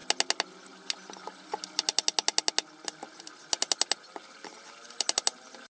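Rapid sharp tapping of something hard, in four quick bursts of about ten taps a second.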